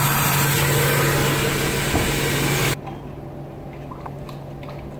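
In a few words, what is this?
water faucet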